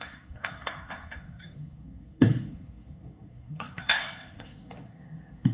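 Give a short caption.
Plastic spoon stirring and scraping slime in a ceramic bowl, clicking and tapping against the bowl.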